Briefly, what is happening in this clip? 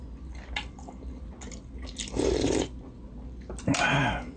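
A person eating kimchi stew and rice with a metal spoon: soft chewing and mouth noises throughout.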